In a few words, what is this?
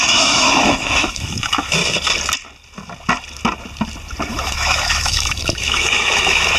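water pouring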